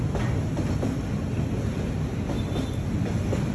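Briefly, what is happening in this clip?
Freight train of container wagons passing close by.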